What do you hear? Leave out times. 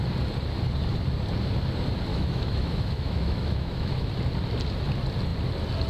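Wind buffeting the microphone, a steady low rumble over waterside ambience.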